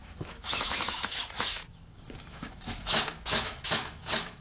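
ICS SIG 551 airsoft electric gun (AEG) firing on full auto: a rapid burst of about a second, then several shorter bursts about half a second apart.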